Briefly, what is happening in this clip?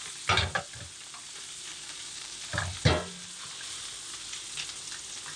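Black bream fillets frying skin side down in butter in a frying pan, a steady sizzle. A few short knocks from handling break in.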